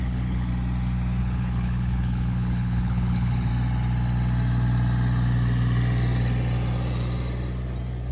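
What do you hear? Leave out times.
Massey Ferguson compact tractor's diesel engine running steadily as the tractor drives by with its front loader.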